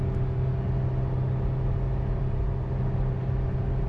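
Cabin sound of a Toyota 4Runner's 4.0-litre V6 working hard under load while towing a heavy trailer uphill in fourth gear, a steady drone that holds its pitch, with road noise beneath it.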